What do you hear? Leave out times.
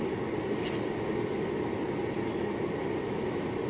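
Car air-conditioning blower running steadily inside the cabin, a constant rushing hiss.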